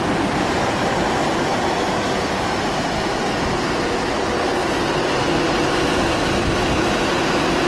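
Avanti West Coast Class 390 Pendolino electric train running past along the platform: a steady, loud rumble of wheels on rail.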